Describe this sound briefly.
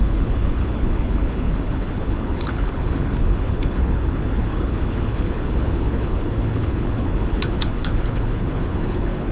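Steady low rumble of riding noise from a camera fixed to a moving bicycle.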